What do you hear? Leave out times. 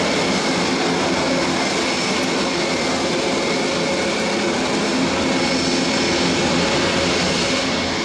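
Two Grob 109B motor gliders' piston engines and propellers droning steadily in a low formation pass, the sound slowly fading as they move off.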